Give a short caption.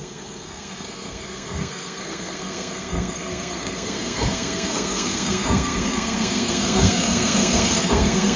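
GWR Hall class 4-6-0 steam locomotive 4930 Hagley Hall pulling away with a loaded train, its exhaust beats coming quicker as it gathers speed. Steam hisses from the open cylinder drain cocks.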